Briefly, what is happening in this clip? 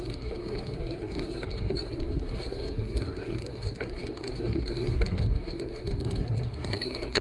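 Bicycle rolling along a paved street: steady riding and tyre noise, with an uneven low rumble of wind on the microphone.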